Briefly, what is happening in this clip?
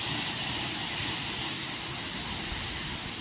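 Steady rushing roar of a tall waterfall plunging into a rocky pool, unbroken and even throughout.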